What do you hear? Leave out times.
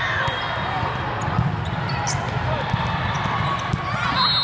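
Volleyball being played in a large hall: scattered sharp slaps of the ball being hit and landing, over constant chatter and calls from players and spectators.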